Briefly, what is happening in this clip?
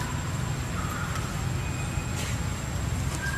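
Thin whistled animal calls over a low steady rumble: a few short, flat whistles.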